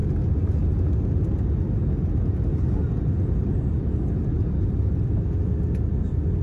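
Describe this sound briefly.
Cabin noise of an Airbus A321-231 rolling down the runway after landing: a steady low rumble from its IAE V2500 engines and the wheels on the runway.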